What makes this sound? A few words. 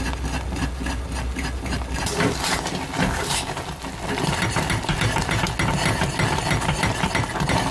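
spatula stirring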